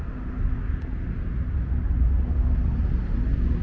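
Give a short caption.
A car passing on a road.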